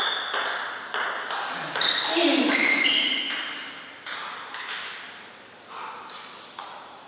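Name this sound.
table tennis ball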